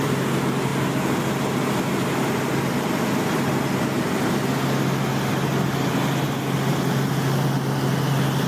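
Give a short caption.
Helicopter in flight heard from inside the cabin.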